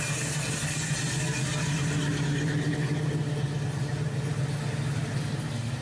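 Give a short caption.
Classic car and pickup engines running as vehicles drive past, in edited clips: first a steady low engine rumble.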